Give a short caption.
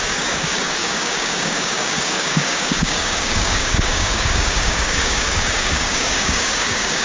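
A small waterfall cascading over rocks, a steady rushing hiss of water.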